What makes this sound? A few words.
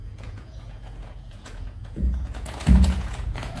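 plastic bag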